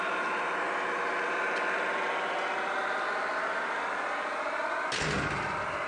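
Garden-railway model of a DR class 199.8 narrow-gauge diesel locomotive running past with a steady humming drone made of several tones. About four and a half seconds in there is a short, loud bang.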